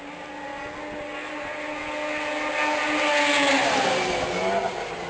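Ice oval racing snowmobiles passing at full speed: their engines grow louder, are loudest about three and a half seconds in as they go by closest, then drop in pitch and fade as they move away.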